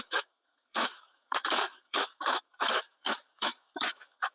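Hooked pruning knife chopping weak side branches off a coffee tree: a quick run of about a dozen sharp chops, two to three a second.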